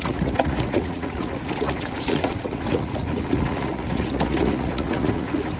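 Wind buffeting the microphone over choppy water lapping against the side of a small boat, with scattered light splashes and ticks.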